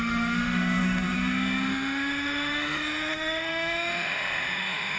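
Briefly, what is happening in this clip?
Yamaha YZF-R6's inline-four racing engine at full throttle.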